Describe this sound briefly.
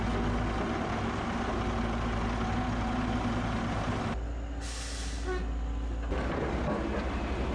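Diesel engines of a Cat hydraulic excavator and a dump truck running steadily during digging and loading.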